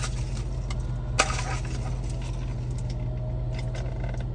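Steady low hum of a car idling, heard inside the cabin. Two sharp clicks, one right at the start and one about one and a half seconds in, come from a straw being jabbed and stirred in a plastic drink cup.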